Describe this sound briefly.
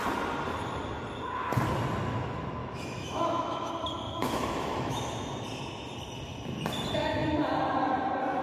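Badminton rally.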